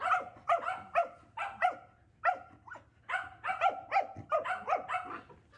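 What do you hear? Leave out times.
Dog barking at play.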